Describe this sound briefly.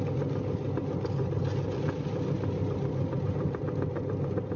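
Motor-driven meat grinder running, a steady motor hum under many sharp cracks as the auger crushes crunchy cookies through the cutting plate.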